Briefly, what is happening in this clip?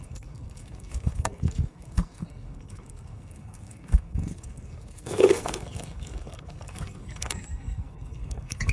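Mourning doves and an eastern gray squirrel foraging in sunflower seeds on a platform feeder: scattered clicks and rustles of seeds.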